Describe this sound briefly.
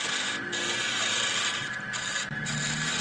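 A steel turning tool cutting into a spinning areca-wood vase on an electric lathe: a rough scraping hiss that keeps breaking off for a moment and starting again as the tool lifts and returns, over the steady hum of the lathe motor.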